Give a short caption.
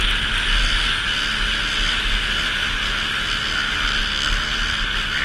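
Dirt bike engine running steadily at speed while towing a skier on a rope over snow, mixed with a continuous rushing noise of wind and skis on snow.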